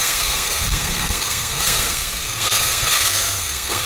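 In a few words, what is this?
sizzling pan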